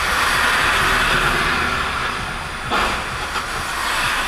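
Steady hiss of tyres on a rain-wet road heard from inside a car, with a single sharp thump about three seconds in.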